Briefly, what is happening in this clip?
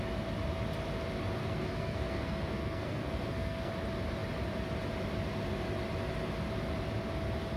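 Steady road and wind noise from a motorcycle riding at a constant speed, with wind rushing over the microphone and the engine running underneath.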